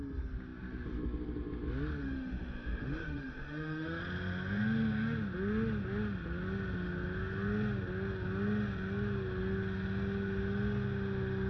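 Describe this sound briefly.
Snowmobile engine running under way.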